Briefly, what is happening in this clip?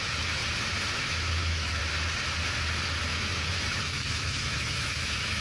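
Yamaha XT1200Z Super Ténéré's parallel-twin engine running steadily at riding speed under a loud, steady hiss of tyres on a wet road and dripping water.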